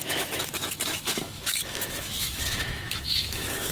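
Small metal hand tool scraping and scratching into hard, dry soil beside a grass sod plug, a few short irregular scrapes, with gloved hands pressing the dirt, over a low steady rumble.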